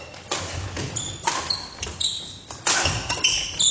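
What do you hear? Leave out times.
Badminton play in a large gym hall: repeated sharp racket strikes on the shuttlecock and thuds of footsteps on the wooden court, with players' voices echoing in the hall.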